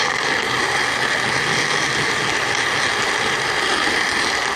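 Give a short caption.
OO gauge model train with Pullman coaches running past on the layout track: a steady rushing rattle of wheels on rail.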